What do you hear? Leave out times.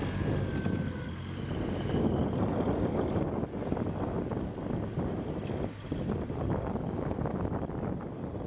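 2005 Kubota L39 tractor's three-cylinder diesel engine running as the tractor moves, its note shifting up and down, with a steady high whine over most of it.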